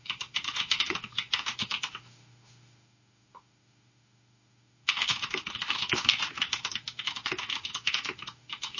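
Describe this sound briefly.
Typing on a computer keyboard.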